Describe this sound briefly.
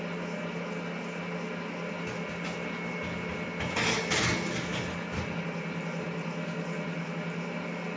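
Electric stand mixer running steadily, its motor giving a constant hum with a high whine, as it beats egg yolks.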